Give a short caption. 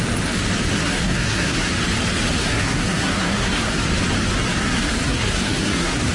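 Rainy city street ambience: a steady rumble of traffic.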